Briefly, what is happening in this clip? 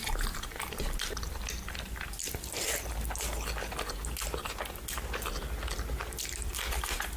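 Close-miked eating: wet chewing with crisp crunches and mouth clicks as a raw green chilli is bitten and rice with curry is eaten by hand.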